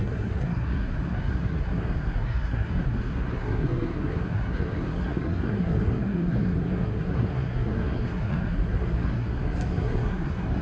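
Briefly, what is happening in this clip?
Steady cabin noise inside an Airbus A380 in flight: a constant low rush of engine and airflow noise with a faint steady hum.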